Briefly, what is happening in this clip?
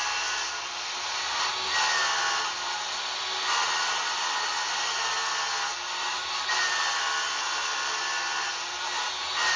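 A few sharp clicks.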